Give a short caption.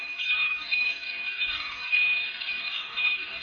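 A K-36 narrow-gauge steam locomotive and its work train roll slowly past with a steady rumble and hiss.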